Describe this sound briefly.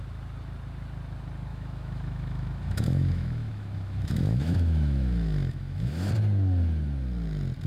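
2023 Hyundai Sonata N-Line's turbocharged 2.5-litre four-cylinder heard at the quad exhaust tips.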